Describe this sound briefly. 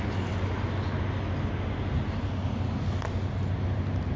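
Steady low rumble of idling semi-truck diesel engines.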